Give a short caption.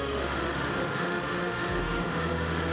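Countertop blender motor running at high speed, grinding chunks of onion and pear with fish sauce into a smooth liquid.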